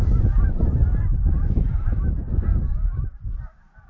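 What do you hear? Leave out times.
A flock of wild geese flying overhead, many birds honking at once in a continuous overlapping chatter.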